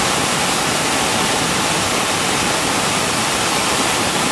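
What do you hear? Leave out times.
Steady rushing hiss of in-flight cockpit noise inside an F-14B Tomcat, with airflow and engine noise blended into one even roar.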